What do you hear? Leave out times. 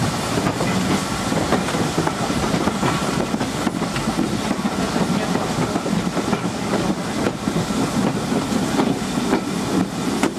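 Railway carriage running along the track, heard close up from its open window: a steady rumble with the wheels clattering over the rails.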